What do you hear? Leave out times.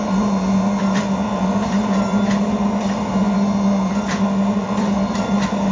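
Forge press running with a steady loud hum while its dies squeeze a glowing Damascus steel billet, with scattered sharp clicks.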